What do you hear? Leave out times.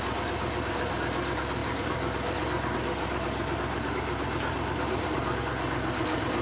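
Carburetted inboard boat engine idling steadily on its first start-up.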